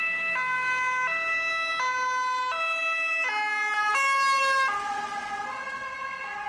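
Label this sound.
siren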